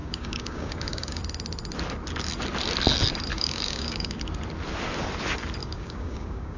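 Spinning reel being cranked, its gears giving off runs of fast, fine ticking, over a steady low rumble. There is a sharper knock about two and a half seconds in.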